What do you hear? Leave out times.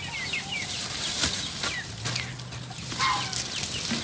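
Chickens calling with many short, high, falling chirps, over scattered knocks and scrapes of hand tools digging in soil.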